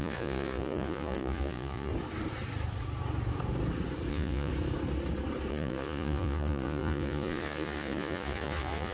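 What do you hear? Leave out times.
Street traffic noise: a steady mix of passing vehicles on a busy city road.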